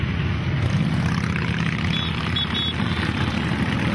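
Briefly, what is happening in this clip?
A long column of cruiser and touring motorcycles rumbling past one after another, their engines blending into one continuous drone.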